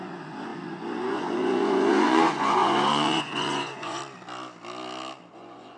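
Quad ATV engines revving up and down under throttle as they climb and drop over dirt berms. They grow loudest about halfway through, then fade away into the distance.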